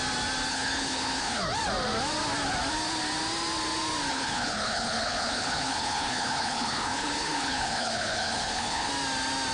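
GEPRC cinewhoop FPV drone's brushless motors and ducted propellers buzzing with a high whine. The pitch rises and falls with the throttle, dipping sharply and recovering about one and a half seconds in.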